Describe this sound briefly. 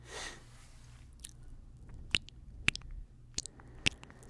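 Close-up kissing mouth sounds on a Tascam recorder's microphones.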